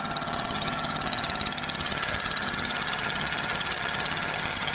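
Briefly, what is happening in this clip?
Small inboard engine of a wooden country boat running steadily under way, with a fast, even chugging, heard from on board right beside the engine.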